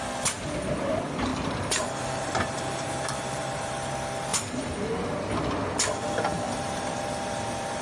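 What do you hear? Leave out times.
Polyurethane tire-casting machine at work.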